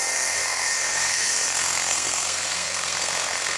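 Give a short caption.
Jet engines of an Airbus A320-family airliner running at taxi power.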